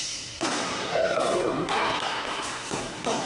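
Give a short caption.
Rubber training sticks smacking against each other and against a sparring helmet in quick, irregular strikes, about fifteen in all, each with a short ringing tail.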